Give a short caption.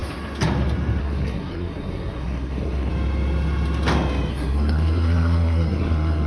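Natural-gas-powered front-loader garbage truck running and pulling away, its engine revving up and down in rising and falling whines.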